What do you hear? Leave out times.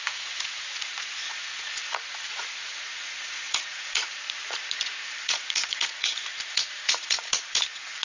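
Firewood being handled, with sharp wooden knocks.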